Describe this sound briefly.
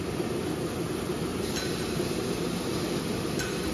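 A maxi-roll toilet paper and kitchen towel production line running: a steady machinery drone.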